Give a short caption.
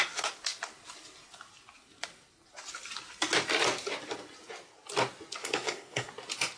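Irregular clusters of sharp clicks and taps from plastic and metal parts: a Lenovo ThinkPad X230 palm rest and touchpad bracket being handled and seated into their slots.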